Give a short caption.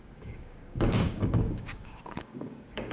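Wooden wardrobe doors being handled and opened.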